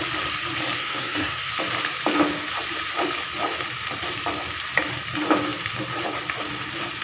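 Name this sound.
frying food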